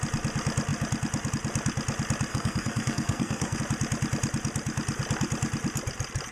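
1976 Briggs and Stratton 2 hp single-cylinder engine running with a steady, rapid beat, then shut off about six seconds in: the beats slow and die away as it coasts to a stop.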